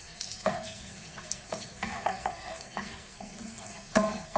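Chopped garlic and ginger sizzling in hot oil in a frying pan while a spatula stirs them, scraping and knocking against the pan several times, with the loudest knock near the end.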